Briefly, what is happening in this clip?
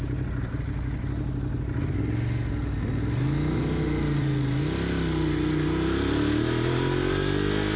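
A vehicle engine running under a steady low road rumble, its pitch rising and falling several times as it speeds up and eases off.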